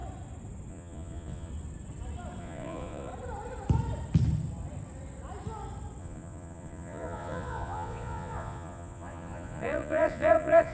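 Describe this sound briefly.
Football players calling out across the pitch during a match.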